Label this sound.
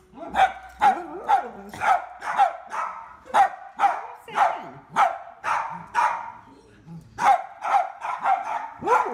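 dog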